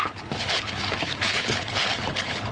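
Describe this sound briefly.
Thin nitrile gloves crinkling and rustling as they are pulled on by hand, with a few sharp clicks and knocks from handling things on the bench.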